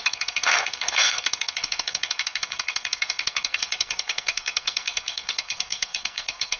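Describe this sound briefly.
Model Stirling (hot-air) engine running after its flywheel is flicked into motion, its crank and linkage making a rapid, even mechanical ticking that starts suddenly and holds a steady pace.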